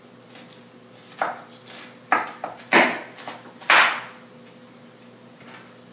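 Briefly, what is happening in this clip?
Kitchen knife chopping red onion on a wooden cutting board.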